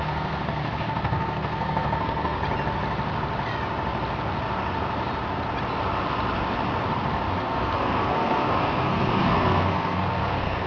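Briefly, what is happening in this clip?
Harbour ambience: an engine running steadily with a low hum, and seagulls calling faintly now and then.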